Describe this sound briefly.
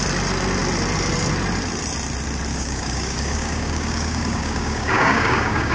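JCB 3DX backhoe loader's diesel engine running under varying load, its pitch rising and falling several times as the front loader bucket is worked.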